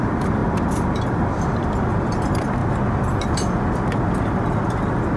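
Steady cabin noise of an Airbus A380 in flight, with small scattered clinks and taps of porcelain dishes and cutlery being set down on a cloth-covered seat table.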